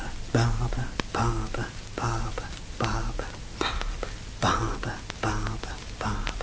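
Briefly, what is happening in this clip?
A man whispering a chant, repeating short syllables in a steady rhythm.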